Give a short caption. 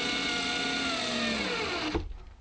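Bauer 4V cordless screwdriver driving a screw into a wooden stud.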